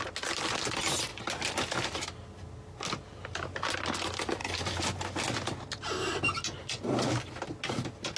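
Irregular clicks and knocks as hard frozen peach pieces are handled and dropped into a plastic blender cup.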